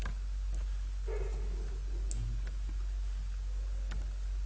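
A few scattered computer mouse and keyboard clicks over a steady low electrical hum from the recording setup.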